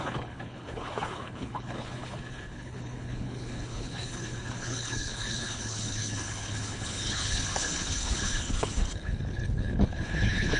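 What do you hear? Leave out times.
Fishing reel drag screaming as a hooked fish strips line, in two runs with a short break between them, over water sloshing against a kayak hull.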